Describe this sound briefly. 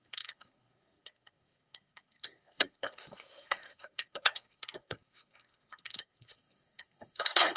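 Click-type torque wrench working round the transmission oil pan bolts: irregular sharp metallic clicks and short runs of rapid ratchet ticking. Each 'click' marks a bolt reaching the set torque of 11 N·m.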